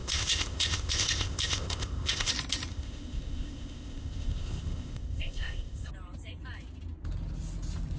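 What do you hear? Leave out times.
Steady low rumble of a car cabin riding through traffic.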